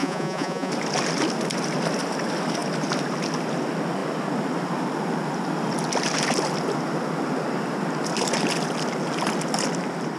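Steady rush of stream water, with a hooked trout splashing at the surface as it is handled by hand in the water. The splashes come in short clusters about a second in, around six seconds in, and again from about eight to ten seconds.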